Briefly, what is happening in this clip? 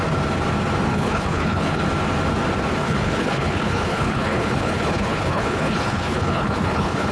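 De-icing truck running on the apron, its engine and pump driving a spray of de-icing fluid onto an Airbus A320's wing: a steady low drone with a constant high-pitched whine over it.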